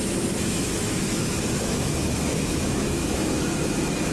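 Steady, even roar of a hot-air PVC welding machine running.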